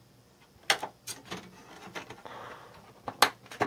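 A few sharp plastic clicks as a RAM stick is pushed into a motherboard memory slot, with the loudest two snapping close together near the end.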